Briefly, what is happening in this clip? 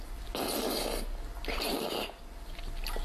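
Close-miked slurping of thin noodles in a thick broth.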